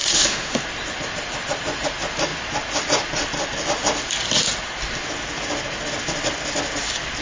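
Ink pen scratching on drawing paper in many quick short strokes, with two longer, louder strokes: one just after the start and one about four and a half seconds in.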